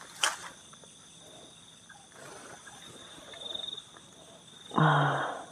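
Night insects such as crickets trilling steadily in high tones, one of them pulsing, with a few light clicks at the start and soft clothing rustle. About five seconds in comes a short breathy sigh.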